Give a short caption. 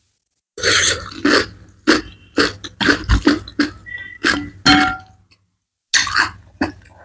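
Close-miked eating of saucy black noodles: wet chewing and lip smacks in short bursts.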